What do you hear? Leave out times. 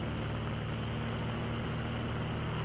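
Steady drone of a high-wing light aircraft's engine and propeller in level flight, heard from inside the cabin, unchanging throughout.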